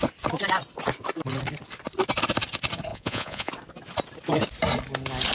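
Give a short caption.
Cleaver chopping chilies and green onion on a thick wooden chopping board.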